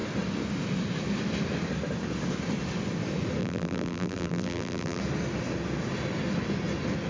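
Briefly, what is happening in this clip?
Freight train of covered hopper cars, a CN sand train, rolling past at steady speed: an even rumble with wheels clicking over rail joints throughout.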